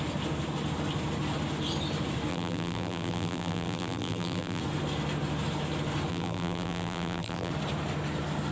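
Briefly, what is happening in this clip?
Steady low engine hum that keeps an even pitch and level throughout.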